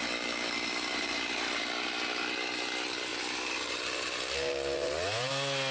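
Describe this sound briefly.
Stihl two-stroke chainsaw cutting through a white oak log.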